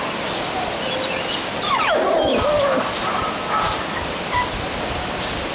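Bichon Frisé puppies whining and yelping in high cries that slide down in pitch, loudest about one and a half seconds in, with shorter cries later. Faint high chirps recur throughout.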